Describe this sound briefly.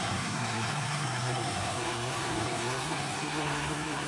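Several full-size demolition derby cars running hard together on open exhausts.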